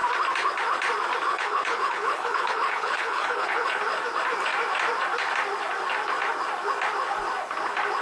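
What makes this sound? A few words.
lathe cross slide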